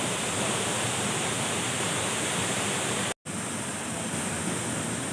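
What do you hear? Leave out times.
Waterfall pouring down a rock face into a pool, a steady rush of water.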